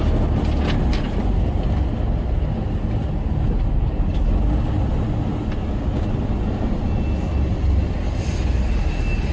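Lorry's diesel engine running with a steady low rumble, a few light clicks about a second in.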